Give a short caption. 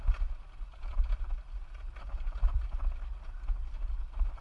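Wind buffeting the microphone, with irregular rattles and knocks from a bicycle riding fast over a bumpy dirt trail.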